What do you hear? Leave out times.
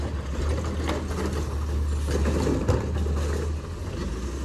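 Autocar ACX garbage truck with a Heil Rapid Rail automated side-loader: the engine runs and rises and falls as the truck drives and stops, with several sharp air-brake hisses.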